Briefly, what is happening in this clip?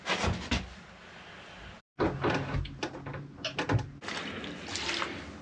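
Wooden worktop sections being handled and pushed into place: a few sharp knocks.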